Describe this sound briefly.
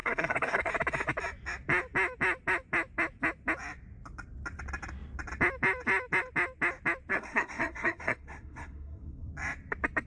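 Mallard duck call blown in sequences of fast quacks and feed-call chatter, broken by short pauses. It is calling to incoming mallards to draw them in.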